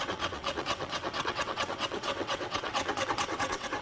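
A mussel shell scraping bark off a termite-hollowed log in rapid, even strokes, cleaning the wood back smooth in the making of a didgeridoo.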